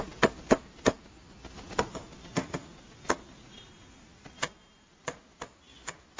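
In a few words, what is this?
pen writing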